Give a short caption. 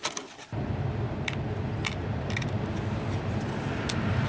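Claw hammer tapping on a metal lid and a wooden box: quick runs of light knocks and clicks.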